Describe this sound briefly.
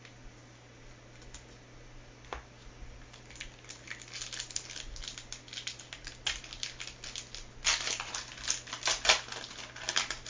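Foil wrapper of a trading-card pack crackling and tearing as gloved hands rip it open, after a few faint clicks of cards being handled.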